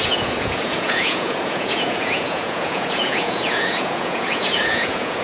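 Summer garden ambience: a steady high hiss of insects, with a short high call sweeping down in pitch repeated about once a second, most like a bird calling.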